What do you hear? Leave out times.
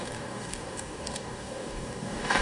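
A metal spoon scoops stuffing from a stainless skillet and packs it into a roasted acorn squash half, giving faint scrapes and small clicks.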